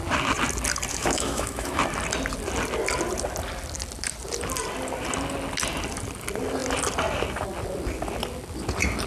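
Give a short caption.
A person chewing mouthfuls of rice and fried egg while fingers mix rice on a steel plate, with a scattering of short sharp clicks.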